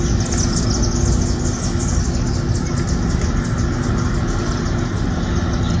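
Street ambience: a steady low rumble of traffic and wind, with a rapid, high-pitched trill of chirps that fades in about half a second in and fades out near the end.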